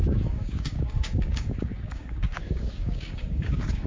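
Open-air walking ambience: a low rumble of wind on the microphone, irregular clicks and footsteps, and faint voices in the background.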